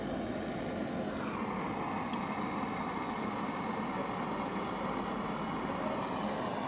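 Handheld gas blowtorch burning with a steady hiss.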